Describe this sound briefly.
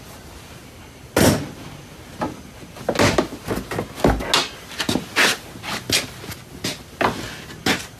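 Hands working on a utility vehicle's front end: scattered clicks, taps and knocks as wiring, connectors and cables are handled and parts are bumped.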